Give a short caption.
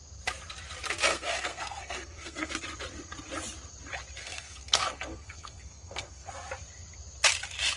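Water splashing and sloshing as metal pots and a plate are rinsed and scrubbed in a shallow stream, coming in bursts.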